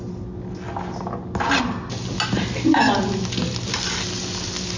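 A few knocks and clatters as vegetables and chicken go into a nonstick frying pan, then a steady sizzle of frying that builds up over the last couple of seconds.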